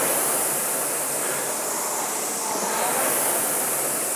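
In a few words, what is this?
rowing machine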